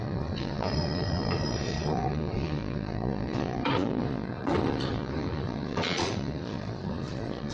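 A few sharp knocks over a steady hum. The two loudest come about four and five seconds in, with fainter ones near six and eight seconds.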